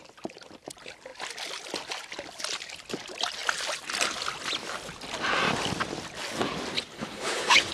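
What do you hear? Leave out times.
Water splashing and dripping as a gill net's line and mesh are worked by hand through the water at the side of an inflatable boat, with small knocks and rustles of the net.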